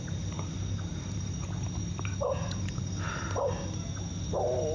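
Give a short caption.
Distant animal calls.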